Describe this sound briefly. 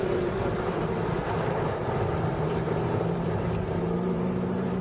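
Porsche engine under throttle, heard from inside the cabin, its pitch climbing slowly as it pulls through a gear, over steady road and wind noise.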